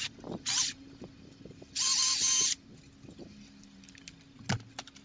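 Stihl MSA 220 battery chainsaw triggered in three short bursts, each a steady whine, the last lasting under a second. A single sharp knock follows near the end.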